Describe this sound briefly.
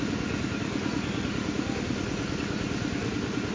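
Steady low rumbling background noise, even in level throughout, with nothing sudden standing out.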